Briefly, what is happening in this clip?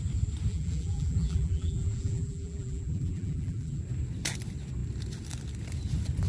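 Maize plants' leaves and stalks rustling and brushing as a person moves through the crop and handles the ears, with a low rumble of wind on the microphone.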